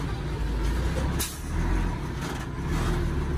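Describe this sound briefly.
Komatsu D51PX bulldozer's diesel engine running with a steady drone.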